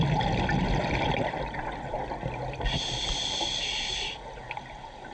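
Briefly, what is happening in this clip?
Scuba diver breathing through a regulator underwater.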